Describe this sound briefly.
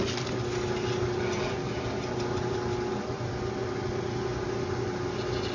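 Benchtop drill press running steadily while its bit drills a hole through a small metal tab held in the drill-press vise.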